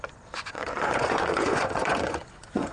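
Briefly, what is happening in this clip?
Stiff clear plastic clamshell packaging of a washdown pump kit being handled and pulled open: a few sharp clicks.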